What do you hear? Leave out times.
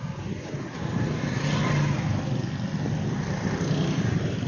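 A motor engine running.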